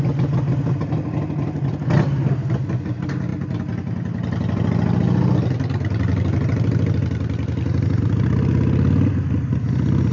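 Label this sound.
motorcycle engine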